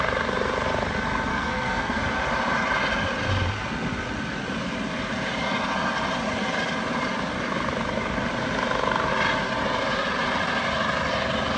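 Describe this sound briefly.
US Coast Guard helicopter flying low over the surf, its rotor and turbine running steadily.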